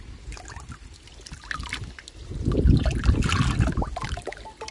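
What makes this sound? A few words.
water splashing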